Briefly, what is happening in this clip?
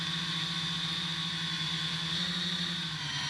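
Quadcopter's electric motors and propellers, heard close up from the camera on the craft.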